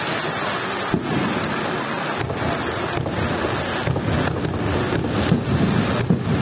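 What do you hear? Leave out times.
Fireworks display going off without pause: a dense, continuous crackle from ground fountains and rising rockets, punctuated by many sharp bangs of shells bursting overhead.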